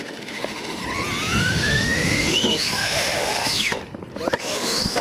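RC monster truck's motor whining under throttle, climbing steadily in pitch for about two seconds as the truck speeds up, then dropping off about four seconds in before a shorter second rise near the end.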